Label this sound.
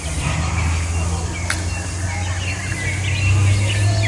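bird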